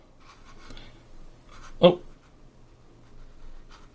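Computer mouse sliding on the desk with a few faint clicks and rubs, over a faint low steady hum.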